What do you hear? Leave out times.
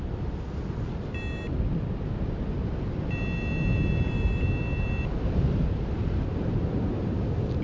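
Wind rushing over the microphone of a paraglider in flight, a steady low rush. A paragliding variometer beeps a few times.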